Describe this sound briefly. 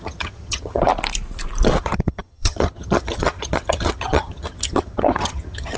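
Close-up eating sounds of wide flat noodles in sesame sauce: repeated wet slurps as strands are sucked in, with chewing and biting between them.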